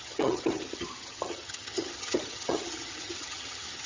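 Oil sizzling steadily in a nonstick pan of frying onions, green chillies and freshly added watermelon rind cubes, with a run of short clinks and knocks from utensils against the pan or plate in the first three seconds.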